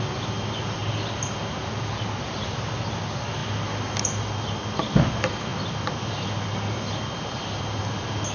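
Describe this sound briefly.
Garden ambience.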